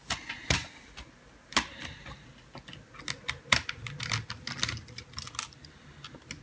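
Irregular small clicks and taps of a Toshiba Libretto 110CT's plastic case being handled on a table, then a precision screwdriver working out its bottom-case screws.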